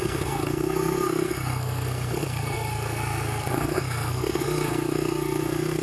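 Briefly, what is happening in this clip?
Small single-cylinder four-stroke dirt-bike engine, a 2005 Honda CRF100, running as it is ridden over rocky trail, its pitch rising and falling with the throttle.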